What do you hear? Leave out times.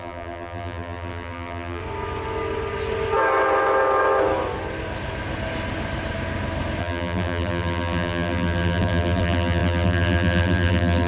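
Amtrak GE P42DC Genesis diesel locomotive hauling Superliner bilevel cars past at speed.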